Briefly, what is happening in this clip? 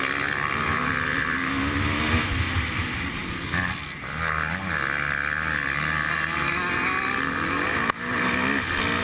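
Motocross dirt bike engine heard from on board, revving up and falling back again and again as it goes through the gears at race pace, with other dirt bikes' engines around it and a rumbling low buffeting on the microphone.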